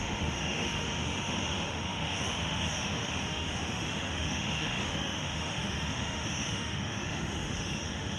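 Boeing 737 jetliner's turbofan engines running at low power while it taxis: a steady high-pitched whine over a low rumble.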